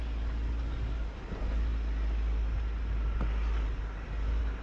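Jeep driving slowly over a rocky dirt trail: a steady deep rumble from the vehicle, with a few stones crunching and clicking under the tyres.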